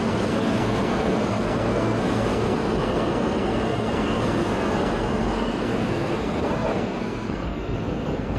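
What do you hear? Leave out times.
J-line subway train moving through the station: wheel and rail noise over a steady low hum.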